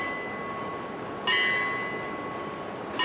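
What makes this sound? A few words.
level crossing bell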